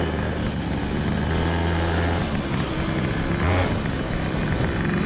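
Small vehicle engine running at a steady low drone while moving, with wind rushing over the microphone; the drone drops away for about a second midway, then returns.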